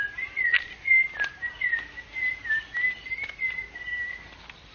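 A person whistling a tune: one unbroken whistle wavering between nearby pitches, stopping shortly before the end, with a few sharp clicks underneath.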